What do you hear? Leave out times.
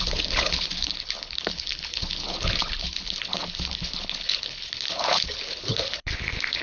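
Underwater water noise picked up by a speargun-mounted camera, with many scattered faint clicks and crackles.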